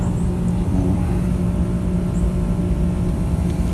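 Steady low background hum with a constant pitched drone, and a few faint, short high chirps.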